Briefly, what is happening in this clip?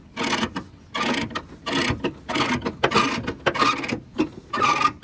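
Ratchet chain binder being cranked to tighten a tie-down chain.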